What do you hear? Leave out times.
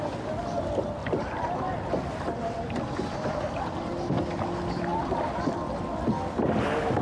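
Kayak paddles dipping into calm water, with occasional sharper splashes as a tandem kayak is paddled along.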